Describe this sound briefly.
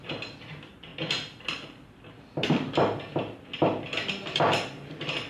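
A metal welding jig and a PVC water-stop strip being handled on a tabletop: irregular knocks and clinks as the strip is fitted into the jig's clamp bars.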